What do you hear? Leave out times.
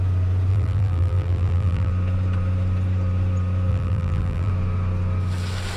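Tractor engine running steadily as a deep, even drone heard from inside the cab.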